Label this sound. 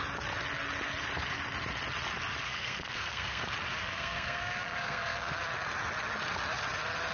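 toy motor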